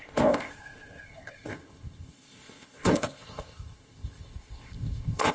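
Stones tossed one at a time into a steel wheelbarrow, landing with three loud clatters about two and a half seconds apart.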